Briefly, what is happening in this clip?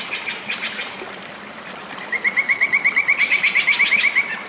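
Rainforest soundscape of animal calls.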